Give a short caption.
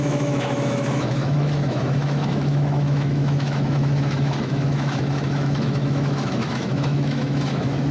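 Industrial twin-shaft shredder running, its toothed rotors crunching and tearing mixed scrap metal over a steady drive hum.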